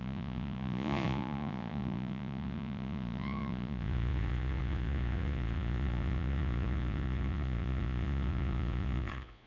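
A Lamborghini Aventador's V12 idling with a steady note; about three and a half seconds in it gives way abruptly to the louder, deeper steady idle of a modified McLaren 600LT's twin-turbo V8 through its aftermarket Fi exhaust, which stops just before the end.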